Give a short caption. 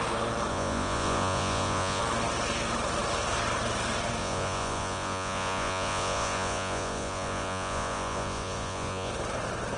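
Sikorsky S-76C+ twin-turbine helicopter running with its rotors turning.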